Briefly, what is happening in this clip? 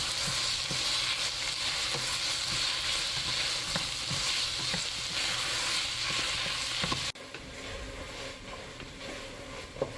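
Celery, onions and garlic sizzling as they sauté in a pot.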